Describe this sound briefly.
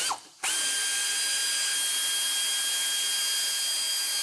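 Pneumatic air ratchet running as it backs out 13 mm bolts.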